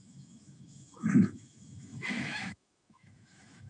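A person's short wordless 'mm' with a falling pitch, followed about a second later by an audible breath, heard over a video-call line.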